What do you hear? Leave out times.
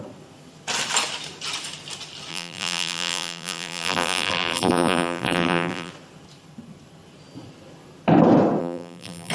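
A clear plastic bag of hardware crinkling as small metal parts are tipped out onto a padded table.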